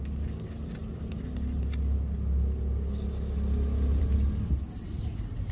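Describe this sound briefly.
Dry scraping and rubbing on wood.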